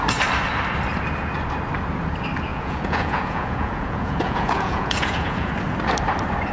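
Tennis balls being hit with rackets and bouncing on the indoor court, a sharp knock about every second, over a steady low rumble.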